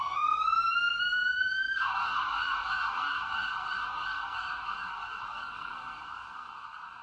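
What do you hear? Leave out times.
Emergency-vehicle siren with a slow rising and falling wail that grows louder.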